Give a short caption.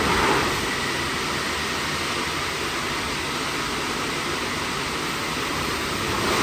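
Drying blowers of a WashTec SoftCare² Pro gantry car wash switching on abruptly and running steadily as a loud rush of air with a faint high whine.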